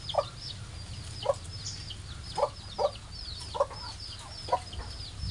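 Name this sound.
chicken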